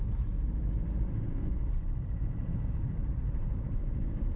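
A car driving on the road: a steady, loud low rumble of engine and road noise, with no horn or other distinct sounds.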